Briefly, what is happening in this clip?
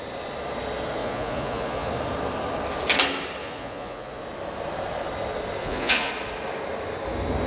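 Large WMW Zerbst CNC lathe running with a steady hum as its big faceplate turns.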